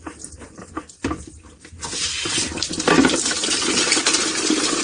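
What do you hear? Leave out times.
Water draining from an opened plug on the underside of a Navien tankless water heater into a plastic bucket: scattered drips and handling knocks.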